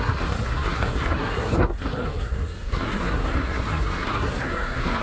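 Mountain bike's knobby tyres rumbling over a dry dirt and gravel trail at speed, with wind rushing over the microphone. The hiss briefly drops away for about a second, about two seconds in.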